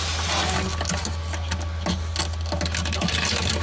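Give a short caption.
Bearded dragon's claws scratching and clicking irregularly on the ledge and walls of its terrarium as it climbs.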